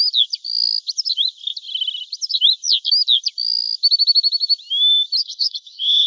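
Birdsong: several small birds chirping and whistling in quick, sweeping notes, with a fast trill of repeated notes about four seconds in.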